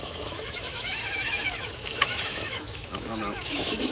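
Radio-controlled rock crawler truck driving down a rock ledge, its small electric motor and gears whining with wavering pitch, plus a single sharp click about two seconds in. Faint voices underneath.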